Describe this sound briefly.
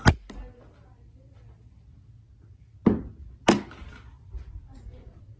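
Sharp knocks of small objects tossed down onto carpeted stairs.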